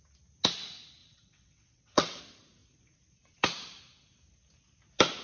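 Four heavy chopping blows of a blade into hard, dead mangrove wood, evenly spaced about a second and a half apart, each with a short ringing decay. The wood is being hacked open to get at the tamilok shipworms boring inside it.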